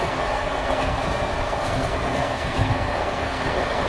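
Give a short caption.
Loud rattling run of a ČD Bd264 passenger coach on worn Görlitz V bogies over rough jointed track, heard through an open window: a steady rolling noise with a low hum underneath and several sharp knocks over the rail joints. The uploader says the brake rigging bounces on these bogies, long overdue for major maintenance, and that this makes the ride very noisy.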